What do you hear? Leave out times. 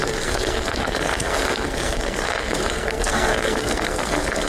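Bicycle with knobby tyres rolling over a rough dirt track, heard through a camera mounted on the bike: a steady hiss and rumble of tyre noise with frequent sharp clicks and knocks.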